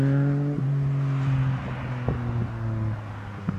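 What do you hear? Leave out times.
Yamaha FZ-09's inline three-cylinder engine through a Yoshimura R77 exhaust, accelerating away.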